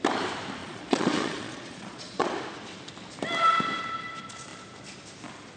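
Tennis ball struck by rackets in a serve and rally: sharp hits roughly a second apart, each with a short ring after it, and a brief high squeak about three seconds in.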